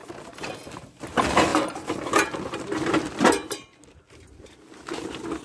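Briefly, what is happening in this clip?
Rummaging through plastic garbage bags of discarded cookware: irregular rustling of plastic and handling noise.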